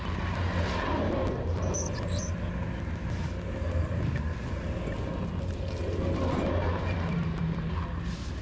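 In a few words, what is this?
diesel engine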